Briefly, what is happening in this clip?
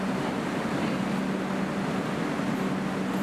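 R62 subway train standing at an underground platform, giving a steady loud hum with one constant low tone over a wash of station noise.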